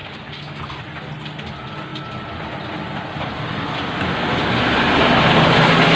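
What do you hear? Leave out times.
A motor vehicle passing by.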